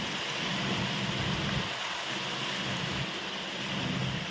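Motorboat engine droning steadily, over rushing water and wind on the microphone; the hum dips about two seconds in and comes back.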